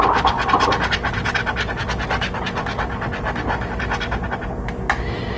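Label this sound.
scratch-off ticket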